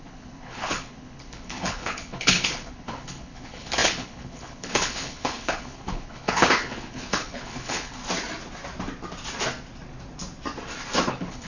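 Hands opening a cardboard box of hockey cards and lifting out the card packs: a string of short rustles, crinkles and scrapes, irregular, about one every second.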